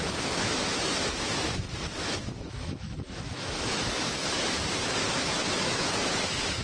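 Category three hurricane wind blowing hard through trees, with wind-driven rain and heavy wind buffeting on the microphone. It eases briefly about two and a half seconds in and again near the end.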